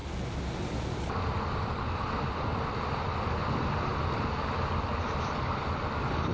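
Wind buffeting the camera microphone, a steady rumbling rush. About a second in it changes abruptly to a brighter, stronger hiss.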